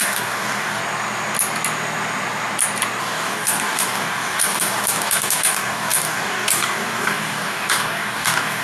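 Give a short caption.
Typing on a mechanical keyboard.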